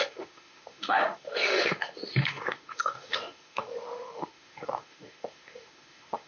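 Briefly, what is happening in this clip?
Close-miked eating sounds: a person chewing rice and fish curry with many quick wet clicks and smacks of the mouth, eased off for a moment.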